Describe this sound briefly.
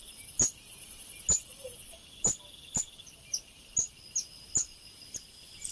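Golden lion tamarins calling.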